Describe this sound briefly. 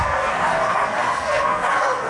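Many dogs barking and yelping at once in a dense, unbroken chorus, as from a dog shelter's kennels.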